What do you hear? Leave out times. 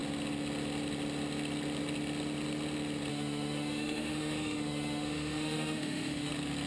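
Onboard sound of a road-racing motorcycle's engine under way on track.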